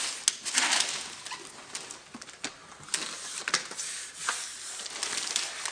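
Hands pressing and rubbing a vinyl design plank down onto a self-adhesive underlay mat: soft swishes with scattered light clicks and knocks as the plank is set down and handled.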